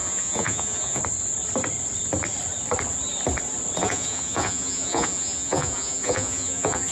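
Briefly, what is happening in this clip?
Cicadas singing in a steady, high-pitched drone.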